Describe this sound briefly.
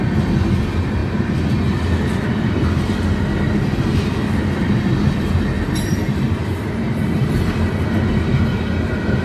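Loaded open-top hopper cars of a CSX wet phosphate rock train rolling steadily past at speed, steel wheels running over the rails.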